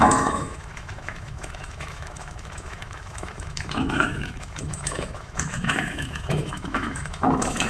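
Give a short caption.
Blended spice paste frying in hot oil in a metal wok, a steady sizzle.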